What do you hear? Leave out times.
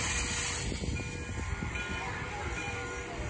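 Frisco 1630, a 2-8-0 steam locomotive, working at low speed.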